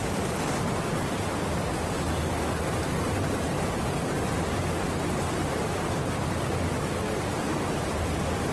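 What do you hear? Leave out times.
Steady rain, a dense even hiss.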